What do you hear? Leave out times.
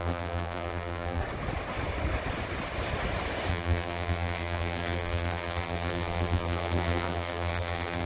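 Strong wind buffeting the microphone with a low, unsteady rumble, over the steady wash of ocean surf.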